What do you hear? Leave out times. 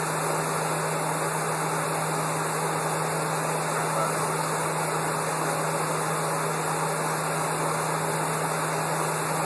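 Learjet cabin noise in high-altitude cruise: a steady rush of airflow with a constant low hum underneath.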